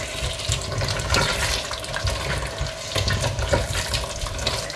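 Red silicone spatula stirring thick curry in a stainless steel pot: wet, squelchy stirring with irregular light scrapes and clicks against the pot.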